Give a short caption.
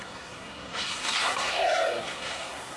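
Onlookers' voices calling out several times over a steady low hum.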